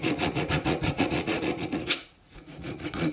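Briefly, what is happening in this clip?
An abrasive strip is pulled rapidly back and forth around the grooves of a polished steel axe handle, making fast, even rubbing strokes, shoe-shine style.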